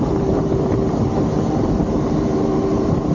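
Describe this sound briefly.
Benelli 502C's parallel-twin engine running at a steady cruising speed on the move, its note holding nearly even, with wind rush over the microphone.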